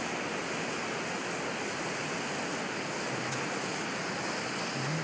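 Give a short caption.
Steady rush of running river water.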